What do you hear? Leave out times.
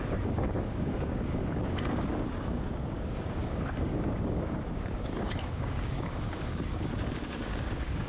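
Wind buffeting the microphone and tyre rumble as an electric mountain bike rides down a dirt trail, with a couple of sharp clicks.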